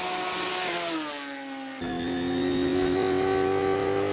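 A motorcycle engine passing by, its note dropping in pitch about a second in. Then a sudden change to a Yamaha FZR sport bike coming closer, its engine running louder and steady with the pitch creeping slowly up.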